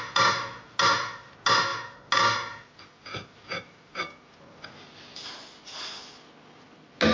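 Five sharp knocks, each with a short ring, about two-thirds of a second apart, then a few fainter taps and two soft rustles. Near the end a louder, faster run of rhythmic knocks begins.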